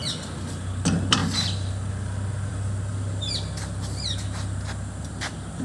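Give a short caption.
Small birds chirping in short, downward-sliding calls over a steady low hum.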